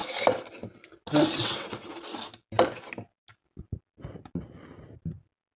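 Plastic supplement bottles handled and set down on a countertop: a rattling, rustling stretch in the first half, then a run of small separate clicks and knocks.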